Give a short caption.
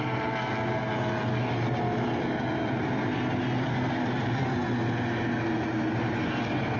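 Several two-stroke racing outboard motors at full throttle on stock outboard runabouts speeding past, their drones overlapping and slowly shifting in pitch.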